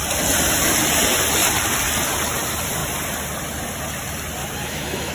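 Small waves washing onto a sandy beach: a steady rush of surf, with wind buffeting the microphone.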